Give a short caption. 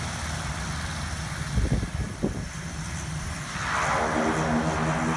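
de Havilland Canada DHC-6 Twin Otter's twin PT6A turboprop engines running, with a steady low propeller drone under a turbine hiss. It grows gradually quieter as the aircraft taxis away.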